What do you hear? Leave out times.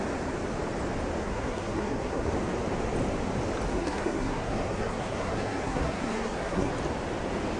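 Wind buffeting the microphone over a steady wash of sea water, with a couple of stronger low gusts.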